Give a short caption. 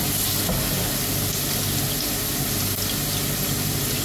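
Onion frying gently in oil in a frying pan: a soft, steady sizzle.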